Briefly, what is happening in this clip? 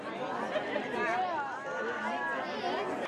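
Indistinct chatter.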